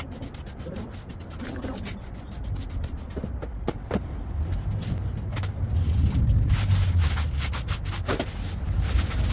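A stiff-bristled hand brush sweeps sawdust across a plywood workbench in quick strokes. Then a trigger spray bottle squirts a few times and a cloth rubs and wipes the bench top, all over a low background rumble.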